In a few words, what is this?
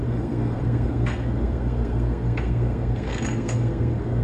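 metal parts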